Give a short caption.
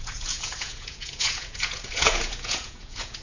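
Foil trading-card pack wrapper crinkling and tearing as a pack of football cards is opened by hand, in irregular crackly bursts.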